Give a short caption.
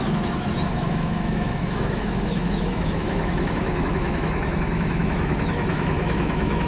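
Steady outdoor background noise with a low, even engine-like hum and no distinct events.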